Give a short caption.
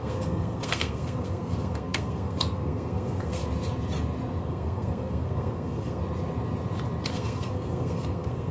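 Tarot cards being handled, drawn from the deck and laid down on a wooden table: an irregular scatter of light card snaps and taps over a steady low background hum.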